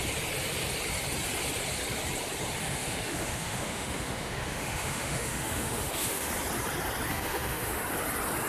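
Waterfall and rocky cascade rushing steadily, an even, unbroken noise of falling water.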